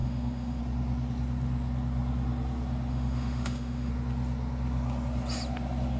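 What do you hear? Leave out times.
Steady low mechanical hum from indoors, made of several fixed low tones, with faint muffled road traffic through the window glass and no siren audible.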